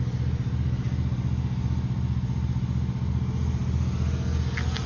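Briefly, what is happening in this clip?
Steady low rumble of idling truck engines, pulsing slightly.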